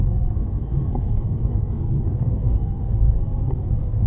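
Steady low rumble of a car driving along a road, picked up by a dashcam microphone inside the cabin.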